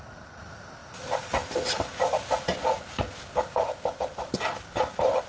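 A cooking utensil scraping and tapping against a pan while grated potato filling is mixed with the salt just added. The strokes are short and irregular, several a second, starting about a second in.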